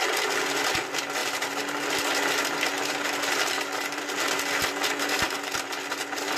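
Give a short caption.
Personal blender running with orange ping pong balls in its cup: the motor whines while the plastic balls rattle and crack against the jar and are broken apart by the blade. It runs in three long spells with sudden stops between them.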